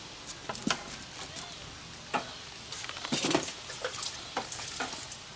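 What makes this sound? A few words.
water splash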